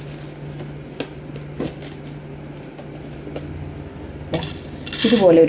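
Scattered light clinks of a metal spoon against a stainless steel bowl as dried rosemary leaves are measured in, with a short dry rustle near the end as the leaves go in.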